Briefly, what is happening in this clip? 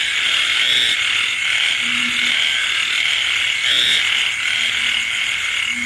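Dense night chorus of frogs and insects in rain: a steady, high, shrill trilling.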